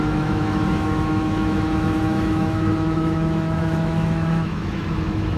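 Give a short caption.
Car engine heard from inside the cabin on a race track, pulling under load with its revs climbing slowly.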